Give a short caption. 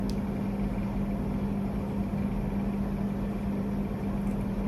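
A steady low hum over faint room noise.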